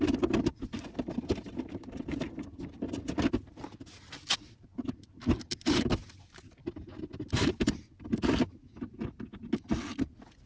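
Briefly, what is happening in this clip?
Galvanised sheet-steel cover panel of an air-conditioner's electrical box being handled and fitted, giving irregular metallic knocks, scrapes and rattles.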